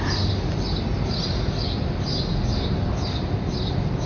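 Steady high chirping repeated about twice a second, over a low, even background rumble.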